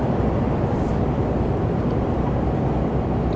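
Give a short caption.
Steady engine drone and tyre-on-road noise heard inside the cab of a Mercedes-Benz truck cruising on the motorway at about 89 km/h.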